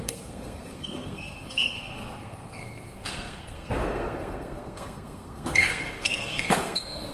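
A badminton rally in an echoing sports hall: several sharp racket strikes on the shuttlecock, with short high squeaks of court shoes on the floor between them.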